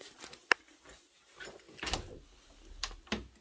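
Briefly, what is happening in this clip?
Interior panel door to a closet being opened, with a series of clicks and knocks.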